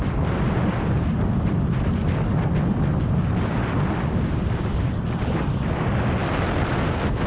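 Snowboard sliding fast over snow with a steady hiss, under heavy wind rumble buffeting the action-camera microphone.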